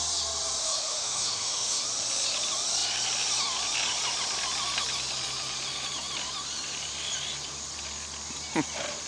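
Traxxas Stampede RC truck's motor and drivetrain whining as it drives over grass, the pitch falling and rising with the throttle. Two short sharp sounds near the end.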